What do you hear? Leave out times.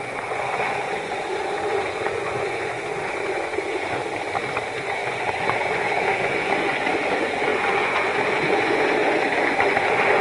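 HO scale model 4-4-0 steam train running on its track, heard from on board: a steady rushing, hissing run noise that grows slowly louder.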